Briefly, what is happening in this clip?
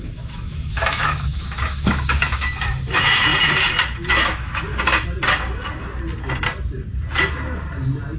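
Repeated metallic clinks and rattles of a tall screw-type under-hoist support stand being set in place and its threaded post cranked up by its T-handle under an engine oil pan.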